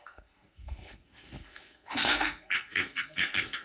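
A girl's breathy, mostly unvoiced laughter in quick bursts, starting about halfway through after a near-quiet first half.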